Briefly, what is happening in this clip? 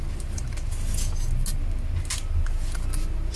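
Thin metal prying blade sliding and scraping along the glued edge of a smartphone's glass back cover as it cuts through the adhesive.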